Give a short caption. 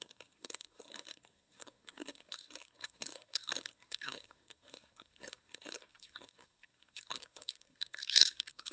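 Close-miked ASMR eating of crunchy dried sweet potato chips: many small bites and chewing crunches.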